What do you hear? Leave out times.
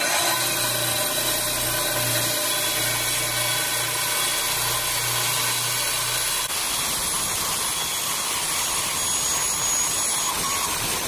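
A Delta bandsaw runs steadily while a wooden bow stave is fed through the blade to cut the limb taper.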